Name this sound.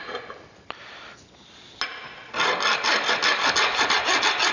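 file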